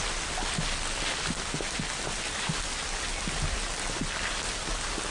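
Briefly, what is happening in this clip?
Steady rain falling, with separate drops hitting close by at irregular moments.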